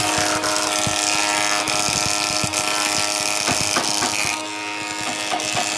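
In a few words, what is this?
thickness planer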